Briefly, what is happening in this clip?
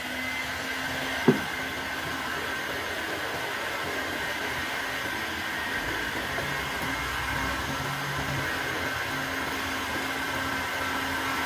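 Bosch Professional heat gun blowing hot air onto the wooden blade of a cricket bat.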